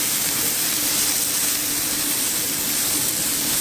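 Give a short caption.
Beef cubes sizzling on a hot teppanyaki griddle, a steady hiss, with a knife, carving fork and metal spatulas scraping and clinking on the griddle plate.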